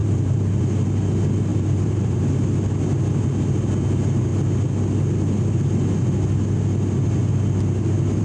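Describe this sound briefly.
Cabin sound of an ATR42-600's turboprop engine and six-blade propeller in flight, heard from a window seat beside the propeller: a steady, loud drone led by a strong low hum, with a faint high whine above it.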